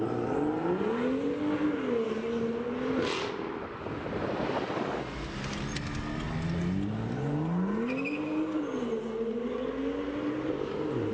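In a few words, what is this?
car exhaust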